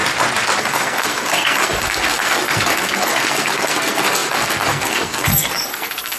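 Audience applauding at the end of a speech, a steady dense clapping that fades away near the end.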